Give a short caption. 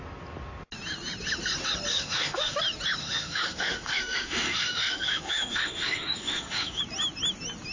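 Birds chirping.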